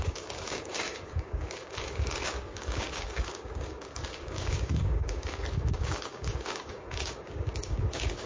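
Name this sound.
plastic bag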